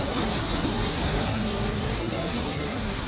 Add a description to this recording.
the waves, Inside the cave, birds